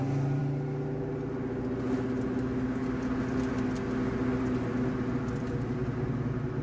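Car engine and road noise heard from inside the cabin while driving, a steady drone.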